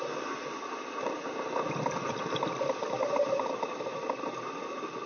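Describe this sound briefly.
Underwater ambience: a steady bubbling, crackling water noise.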